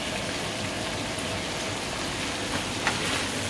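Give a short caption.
Diced chayote sizzling gently in a frying pan, cooking in a little oil and the water it has released.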